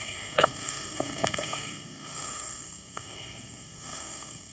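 A hiker breathing hard while climbing, with a breath about every second and a half. There is one sharp click about half a second in.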